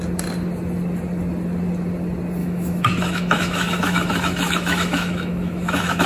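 Wire whisk stirring thin cake batter in a plastic bowl: a soft, busy swishing and scraping that gets louder after a small click about two and a half seconds in.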